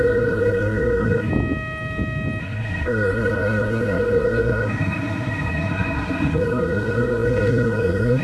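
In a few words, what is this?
crossing alarm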